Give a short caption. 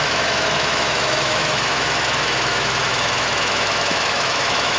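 Diesel engine of a mobile crane running steadily at work.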